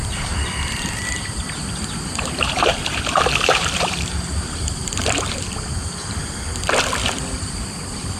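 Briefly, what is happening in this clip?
Steady high chirring of insects over the pond. A hooked fish splashes at the surface in short bursts.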